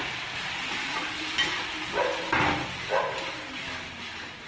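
Potato and tomato masala sizzling in a kadhai as a perforated metal spoon stirs and scrapes through it. The sizzle fades gradually, with a few sharp knocks of the spoon against the pan, the loudest about halfway through.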